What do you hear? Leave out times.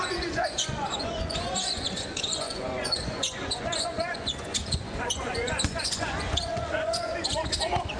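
A basketball being dribbled and bounced on a hardwood court during live play. Many sharp knocks come throughout, with scattered voices of players and crowd.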